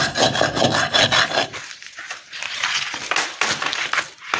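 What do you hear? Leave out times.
Wooden pestle grinding dry tamarind powder in a mortar.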